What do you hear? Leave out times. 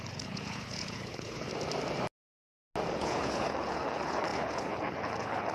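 Motorcycle engine running and wind rushing over the phone's microphone while riding on the motorcycle.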